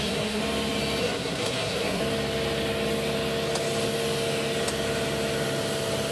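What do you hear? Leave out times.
Cabin noise of a small single-engine plane gliding in for a forced landing after engine failure: a steady drone of several fixed pitches.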